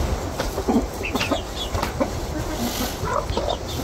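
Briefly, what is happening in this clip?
Chickens clucking quietly now and then, short scattered clucks.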